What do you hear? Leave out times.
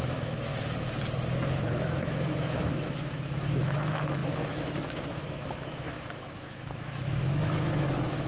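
Toyota Tacoma pickup's engine running at low crawling speed on a rocky trail.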